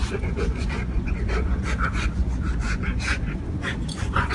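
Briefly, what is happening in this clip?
Rottweiler panting while chewing an old washing-machine part, a corrugated rubber hose with a plastic fitting.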